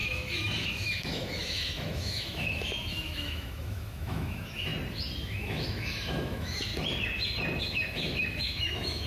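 Many small birds chirping and twittering, short high calls overlapping one another without a break, over a steady low background noise.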